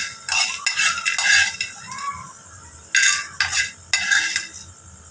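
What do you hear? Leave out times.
Metal spoon scraping and stirring pieces of gum tragacanth (gond katira) in ghee in a metal frying pan on low heat.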